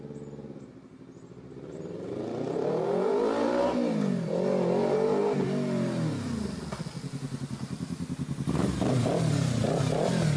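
Kawasaki Ninja 300's parallel-twin engine through an M4 aftermarket exhaust. After a short throttle blip the bike pulls away and runs past, the engine note climbing and dropping twice, then from about three-quarters of the way in come a run of quick throttle blips with the bike standing still.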